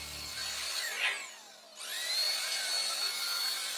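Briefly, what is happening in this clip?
Dreame V9 cordless stick vacuum running on a floor mat with a steady high-pitched motor whine.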